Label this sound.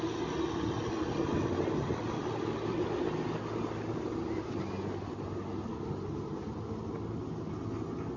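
tractor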